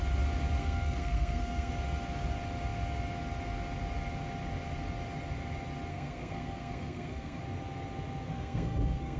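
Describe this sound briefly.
Freight train running along the track, heard from the cab: a low rumble with steady electric tones.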